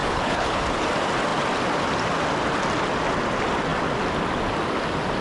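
River water flowing, a steady even wash of noise with no break.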